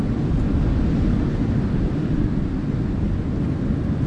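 Strong wind buffeting the microphone: a steady low rumble with no letup.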